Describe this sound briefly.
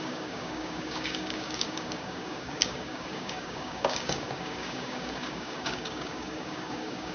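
Scattered small clicks and crinkles from handling paper food packaging and tearing open and squeezing a condiment packet, over a steady low hum.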